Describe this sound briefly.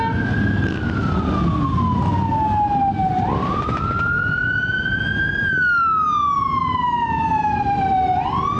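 Motorcycle engines running as a column of bikes rides past. Over them a siren first sounds a quick series of stepped tones.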